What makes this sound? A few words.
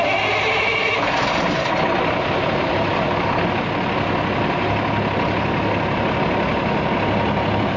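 truck engine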